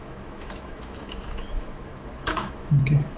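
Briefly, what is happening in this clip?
Computer keyboard typing: scattered keystrokes.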